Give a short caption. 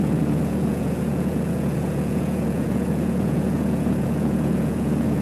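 Kitfox light aircraft's engine and propeller running steadily in flight, a constant drone heard from inside the cockpit.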